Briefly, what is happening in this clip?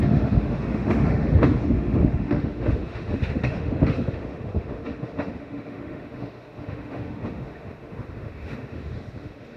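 A departing passenger train of MÁV M41 "Csörgő" diesel locomotive and InterRégió coaches: the coaches' wheels click over the rail joints over a steady diesel engine drone.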